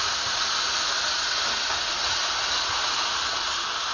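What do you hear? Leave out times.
HO-scale slot cars running laps on plastic track, with a model train running on the outer loop: a steady whirring rattle of small motors and wheels.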